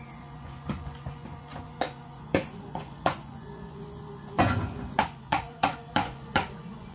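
Sharp taps and knocks of kitchenware against an aluminium cooking pot as rice is emptied into it from a plastic colander, ending in a quick run of about five taps, three a second, over a low steady hum.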